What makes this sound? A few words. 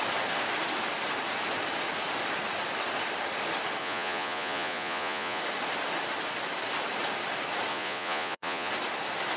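rain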